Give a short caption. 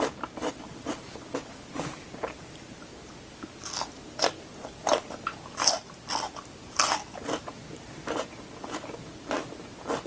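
Close-miked chewing of crisp raw red bell pepper.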